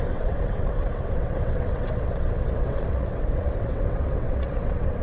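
Steady low engine rumble with a faint steady hum from a large lake freighter passing close through the canal.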